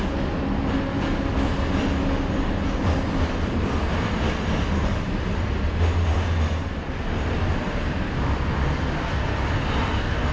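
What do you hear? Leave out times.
Cabin running noise of an LRT Kelana Jaya line car, a driverless linear-induction-motor metro train, travelling along the track: a steady rumble.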